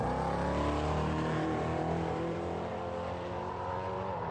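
Drag car with an electric supercharger accelerating down a drag strip, its engine note growing fainter as it pulls away. The pitch drops near the end, where a glitch in the control circuitry cut the supercharger and the pass laid over.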